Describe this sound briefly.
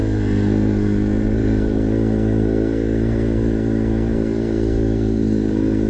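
Small dirt-bike engine running steadily.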